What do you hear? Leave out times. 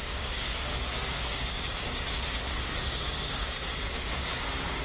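Steady wind rush buffeting the camera microphone on a Ducati 848 Evo sport bike cruising at highway speed, with the bike's engine and tyre noise underneath.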